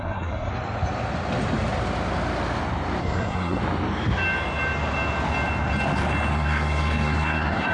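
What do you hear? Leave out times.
Road traffic noise.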